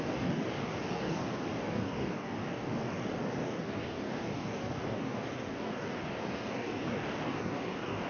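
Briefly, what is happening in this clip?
Heavy storm surf from a passing hurricane breaking continuously over rocks and onto the beach, a steady, unbroken wash of water noise.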